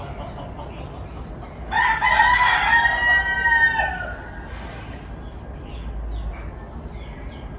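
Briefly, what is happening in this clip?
Roosters crowing.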